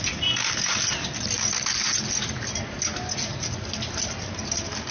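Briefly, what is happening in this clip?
A whole cabbage being shredded with a large knife against a wooden board: repeated crisp slicing strokes in irregular clusters.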